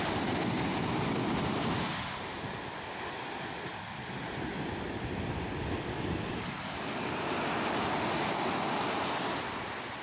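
Sea surf: waves breaking and washing in as a steady rush of noise that swells twice, loudest a second or two in and again more softly in the later part.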